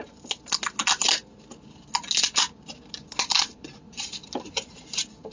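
Perforated cardboard tabs of a pull-tab lottery ticket being ripped open by hand: three main bursts of quick tearing about a second apart, then a few lighter rips.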